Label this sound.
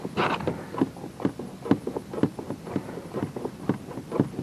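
handling noise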